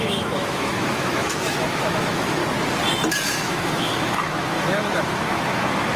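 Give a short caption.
A steel ladle clinking against stainless-steel food pots a few times while food is served, over a steady wash of road traffic noise and background voices.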